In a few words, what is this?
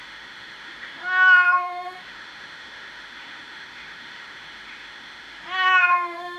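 cat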